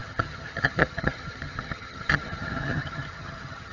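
Handling noise of a small perch being held at the stream's edge: a run of light clicks and knocks in the first second or so and one more about two seconds in, over the faint rush of the stream.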